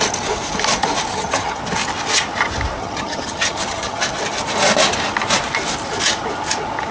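A knife cutting and scraping through a sheet of dense extruded polystyrene foam: a run of short, irregular scratchy squeaks and crackles, busiest about four and a half seconds in and again near the end.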